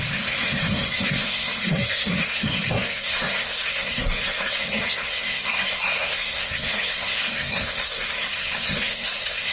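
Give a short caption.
Chicken deep-frying in a wok of hot oil, a steady sizzle throughout, with scattered short knocks and clicks.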